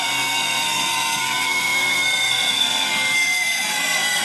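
Large-scale electric RC Bell AH-1Z Viper helicopter with an Align 850MX motor, on the ground with its four-blade main rotor and tail rotor turning: a steady motor and gear whine over rotor rush, the whine slowly falling in pitch as the rotors wind down.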